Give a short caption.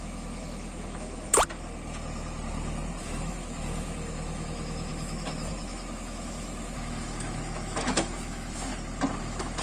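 JCB 3DX backhoe loader's diesel engine running steadily as the backhoe arm digs soil.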